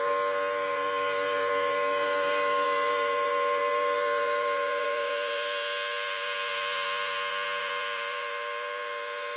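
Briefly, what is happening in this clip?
Federal Signal Thunderbolt 1000T outdoor warning siren sounding its steady alert tone.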